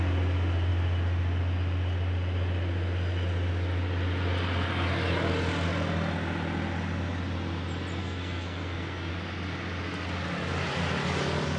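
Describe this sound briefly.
Road traffic: motor vehicles passing over a steady low engine hum.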